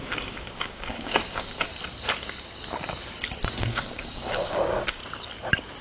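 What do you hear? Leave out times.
Close-miked eating of saucy black bean noodles (jajangmyeon).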